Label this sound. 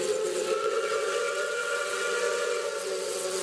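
steam whistle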